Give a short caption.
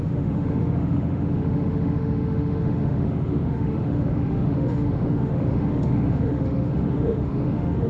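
Inside a KiHa 261 series diesel express railcar running at speed: a steady rumble of wheels on rail under the diesel engine's hum.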